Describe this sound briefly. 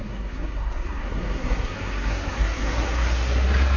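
A motor vehicle driving past close by.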